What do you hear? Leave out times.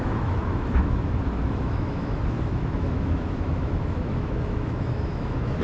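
Steady road traffic noise of a city street.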